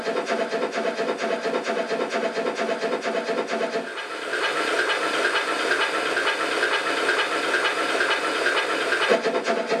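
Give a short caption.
Steam-locomotive sound from the Zimo sound decoder of an LGB G-scale model of HSB 99 222 (the 'Harzbulle') running on rollers, played through the model's small loudspeaker.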